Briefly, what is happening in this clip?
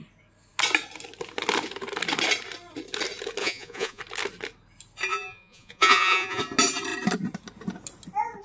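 A plastic scoop clinking and scraping inside a stainless steel tin, with the foil packet of powdered milk rustling.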